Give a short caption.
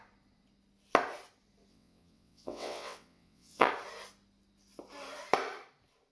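Cleaver chopping mushrooms on a wooden chopping board.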